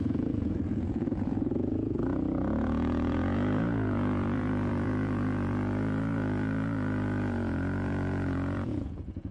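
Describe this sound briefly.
Can-Am Outlander 1000 XMR quad's V-twin engine revving up and down while riding.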